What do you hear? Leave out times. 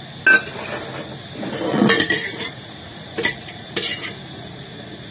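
Metal ladle clinking and scraping against a steel pressure cooker and a small steel bowl while serving a thick curry. The clinks come one at a time.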